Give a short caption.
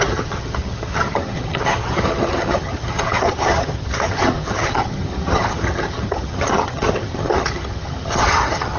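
Handling noise of model-rocket parts: a cardboard alignment guide and balsa wings scraping, rubbing and tapping against a paper body tube and cutting mat.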